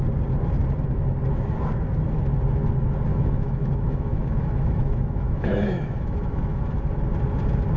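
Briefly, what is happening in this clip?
Heavy truck's diesel engine running steadily with tyre and road noise, heard from inside the cab at highway speed.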